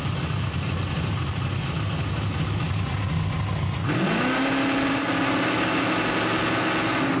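Fox-body Mustang drag car's naturally aspirated V8 idling with a lumpy beat. About four seconds in, its revs rise and hold steady, then ease back near the end. This is a bump-box test in which the 3/30-second timer wired to the Holley EFI bump function fails to give the intended bump, because the timer logic needs to be reversed.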